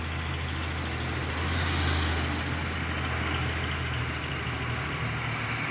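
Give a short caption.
Diesel engine of a loaded container truck pulling up a hill as it approaches and passes close by. It is a low steady drone that grows gradually louder as the truck nears.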